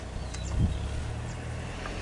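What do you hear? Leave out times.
Outdoor ambience: a steady low rumble of breeze.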